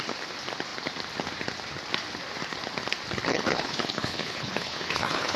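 Heavy rain falling on standing floodwater, a steady dense pattering of drops splashing on the water's surface.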